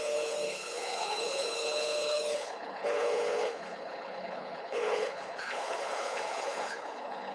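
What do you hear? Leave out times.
Small electric gear motors of a Huina 1:14 metal RC wheel loader whining as the loader arm and bucket are worked by remote.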